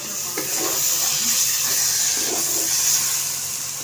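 Onion-and-coconut masala with chopped tomatoes sizzling in hot mustard oil in a wok, with a few scrapes of a spatula as it is stirred.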